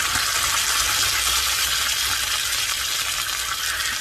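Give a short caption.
Corn tortillas dipped in red birria sauce sizzling steadily on a hot griddle, the fat spitting with a constant hiss.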